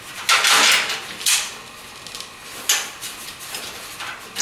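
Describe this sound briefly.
Small metal hardware clinking and rattling by hand as bolts and nuts are fitted to mount a metal shelf on a sheet-metal backsplash.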